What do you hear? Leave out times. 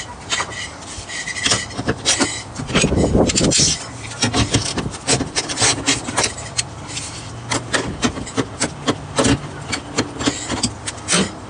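Hands working in a truck's engine bay: wires and plastic parts rubbing, clicking and rattling.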